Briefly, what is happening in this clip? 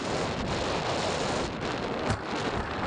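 Onboard sound of a radio-controlled jet landing.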